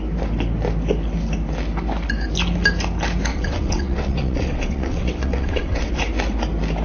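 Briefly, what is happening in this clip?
Close-miked eating: chewing and biting of noodles, grilled pork sausage and crisp cucumber.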